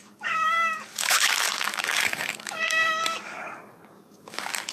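House cat meowing twice, two short calls about two seconds apart, with a loud crinkling rustle between them and a few light clicks near the end.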